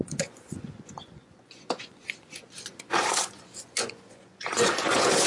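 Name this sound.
pliers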